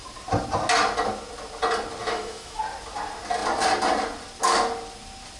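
Metal knocking and scraping from hands working inside a bandsaw's lower wheel cabinet as the lower wheel assembly is taken off: several sharp knocks, each with a short metallic ring, the loudest near the end.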